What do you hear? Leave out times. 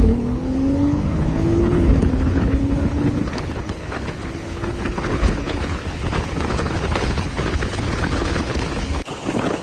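Nissan GT-R's twin-turbo V6 under hard acceleration, heard from inside the cabin.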